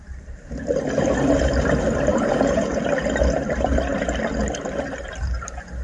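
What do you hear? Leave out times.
Scuba breathing heard underwater through a demand regulator.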